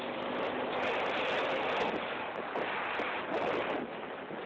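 Heavy wind rush on the microphone over a motorcycle engine. A steady engine note is heard under the wind and fades out about a second in.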